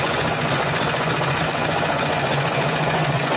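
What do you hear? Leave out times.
Black-enamelled Liberty domestic sewing machine running steadily, stitching a folded hem: a rapid, even needle clatter over a constant hum.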